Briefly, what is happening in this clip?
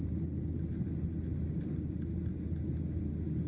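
Boeing 737-800 cabin noise in the climb after takeoff: the CFM56-7B engines and airflow make a steady low rumble, heard from a window seat over the wing, with a faint steady whine above it.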